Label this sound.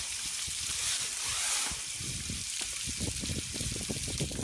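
water spray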